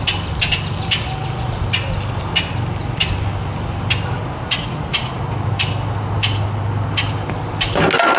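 Repeated sharp 'chack' calls of agitated great-tailed grackles, about two a second, over a steady low hum, with a louder noisy burst near the end.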